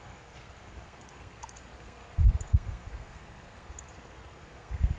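A few faint computer mouse clicks with short low thumps, a pair about halfway through and another pair near the end, over quiet room tone.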